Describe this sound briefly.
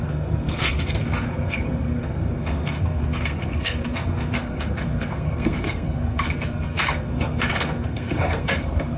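Light, irregular clicks and taps of small plastic and metal parts being handled and fitted on a 3D printer's bed carriage, over a steady low hum.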